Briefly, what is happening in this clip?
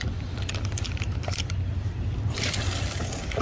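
Scattered light clicks and a brief rustle from handling fishing tackle, a wacky-rigged worm on a hook with a rubber band, over a low steady hum.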